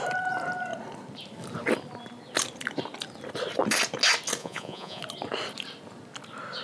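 Close-up eating sounds: a few sharp, loud crunching bites with chewing in between, the loudest about two and three and a half seconds in. A short animal call, fitting the chickens heard around it, sounds at the start.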